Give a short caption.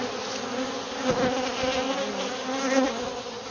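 A colony of honey bees buzzing around an opened hive and a frame of comb crowded with bees: a continuous hum whose pitch wavers.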